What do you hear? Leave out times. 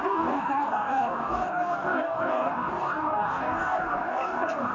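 Several sirens sounding at once: fast, repeating rising-and-falling wails, with one long tone slowly dropping in pitch.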